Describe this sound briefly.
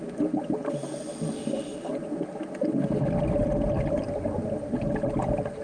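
Scuba diver breathing through a regulator.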